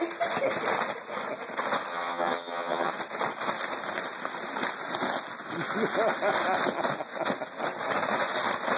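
A small dog scrabbling at and biting a balloon on a tiled floor: rapid, irregular clicks, scratches and rubbing from its claws and teeth on the balloon and the tiles.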